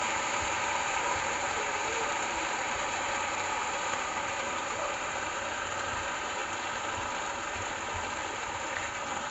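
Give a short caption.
Soya chunks in a thick sauce sizzling steadily in a steel kadai on a gas burner as they are stirred with a metal spatula.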